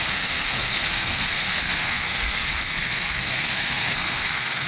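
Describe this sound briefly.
Waterfall: a steady rush of water falling onto rock and splashing into a pool.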